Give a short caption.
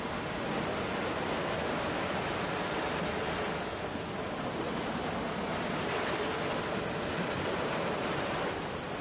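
Sea waves breaking and washing up on a beach.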